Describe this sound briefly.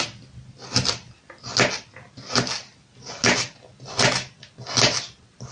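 Kitchen knife chopping a carrot into cubes on a cutting board.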